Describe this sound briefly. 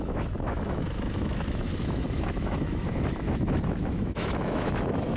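Heavy wind buffeting on the microphone over the Kawasaki KLX300's single-cylinder engine running while the bike rides a dirt two-track.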